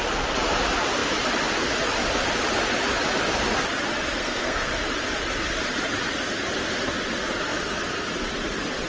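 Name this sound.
stream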